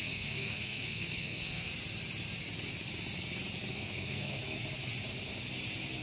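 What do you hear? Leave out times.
Steady high insect buzzing, such as cicadas or crickets, with a low steady hum underneath.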